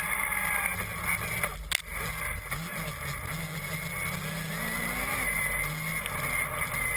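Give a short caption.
Yamaha Nytro RTX SE snowmobile's three-cylinder four-stroke engine running hard along a trail, its pitch rising and falling again and again with the throttle over a steady rushing noise.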